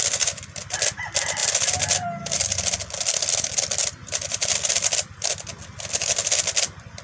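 A plastic 3x3 puzzle cube being turned quickly by hand, its layers clicking and rattling in fast runs broken by short pauses.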